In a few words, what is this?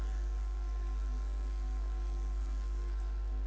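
mains hum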